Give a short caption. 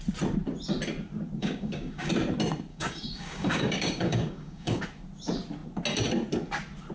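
Hand tools clicking and clinking against metal suspension and drivetrain parts under a vehicle, in irregular bursts of short clicks and rattles.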